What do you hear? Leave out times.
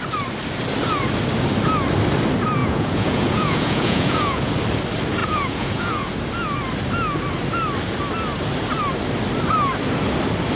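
Ocean surf washing steadily.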